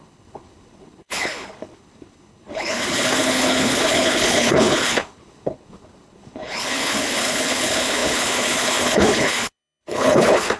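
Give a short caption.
Hand-held power drill boring holes into an aluminium plate.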